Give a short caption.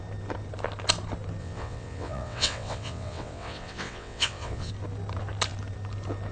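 A person eating pork belly and green chilies close to the microphone: chewing.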